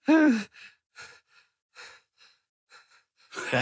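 A short sigh with a falling pitch about half a second in. Near the end, a man bursts into loud laughter in quick, rhythmic pulses.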